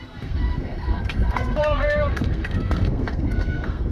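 Several voices calling out during a soccer game, short overlapping shouts with one longer held call about two seconds in, over a steady low rumble.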